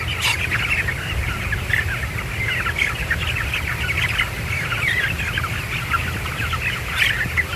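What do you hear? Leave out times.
A brood of young chicks peeping continuously, many short chirps overlapping, with a few louder calls standing out, over a steady low hum.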